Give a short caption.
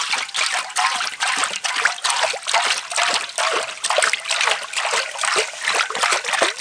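Cooking oil pouring in a thin stream from a large plastic jug into a wide metal wok, trickling and splashing irregularly into the oil already pooled in the pan.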